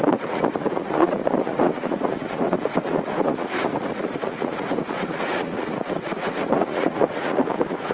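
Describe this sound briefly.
Steady rush of a passenger train running at speed: wind noise on the microphone over the rumble of wheels on rail, with short clicks scattered throughout.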